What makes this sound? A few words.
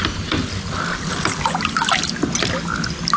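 birds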